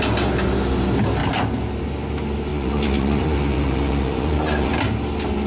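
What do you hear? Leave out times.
Doosan 140W wheeled excavator's diesel engine running steadily under load as it digs and swings soil, with a few sharp knocks from the bucket.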